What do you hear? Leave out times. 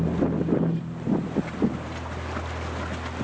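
Wind buffeting the microphone and sea water washing and surging around the balsa logs of a raft in rough weather.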